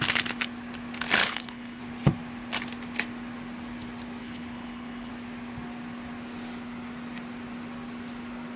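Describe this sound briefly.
Trading cards and their plastic pack wrappers being handled.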